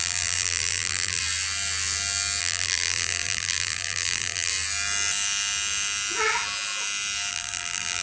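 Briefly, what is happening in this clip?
Cordless electric pet hair clipper buzzing steadily as it trims the overgrown fur tufts between a cat's paw pads.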